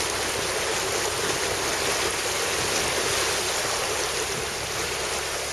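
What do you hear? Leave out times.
A Land Rover Freelander 2 wading through a long flooded track, water rushing and splashing steadily against its body, with a low engine hum underneath.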